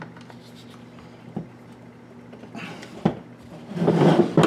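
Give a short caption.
Hands handling chainsaw parts and tools on a workbench: light scattered clicks and taps of plastic and metal.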